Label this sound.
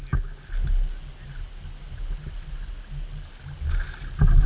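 water splashing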